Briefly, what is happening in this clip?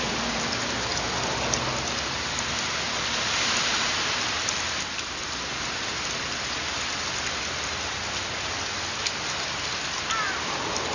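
Steady rain falling, an even hiss dotted with the small ticks of individual drops, swelling slightly a few times.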